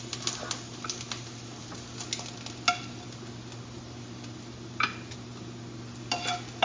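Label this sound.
frying pan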